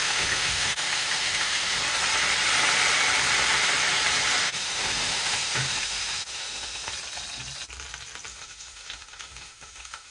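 Marinated chicken pieces sizzling in hot oil in a metal wok, with a spatula turning and lifting them. The sizzle is loud and steady for about five seconds, then drops in steps and dies away over the last few seconds.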